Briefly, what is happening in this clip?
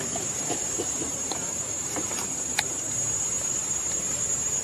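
Insects, such as crickets or cicadas, making a steady high-pitched drone.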